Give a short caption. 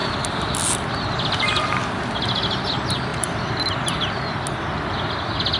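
Insect chirping.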